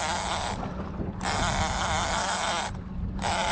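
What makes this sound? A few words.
fishing reel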